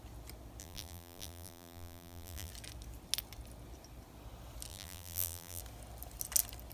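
Stainless steel bracelet links and folding clasp of a Roberto Cavalli chronograph clicking and clinking faintly as the watch is handled and turned over, in scattered small clicks with a few sharper ones toward the end.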